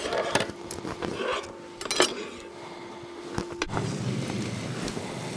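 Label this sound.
knife chopping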